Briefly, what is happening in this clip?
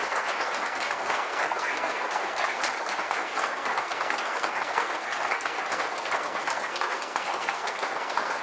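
Theatre audience applauding steadily, a dense clatter of many hands clapping.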